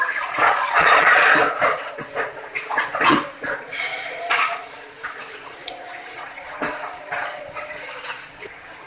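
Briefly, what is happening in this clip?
A pot of water spinach simmering on a gas stove.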